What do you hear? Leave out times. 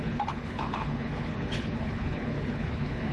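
Steady low hum of a running kitchen appliance, with scattered light clicks and taps as a plastic tumbler and syrup bottle are handled.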